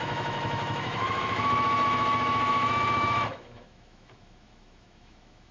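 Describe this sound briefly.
Juki TL-2010Q straight-stitch sewing machine stitching down a folded fabric strip in five separate runs.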